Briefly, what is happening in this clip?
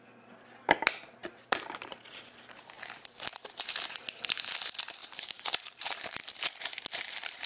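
A few light clicks and taps.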